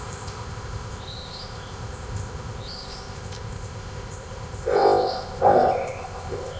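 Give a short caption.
A songbird chirping repeatedly in the background.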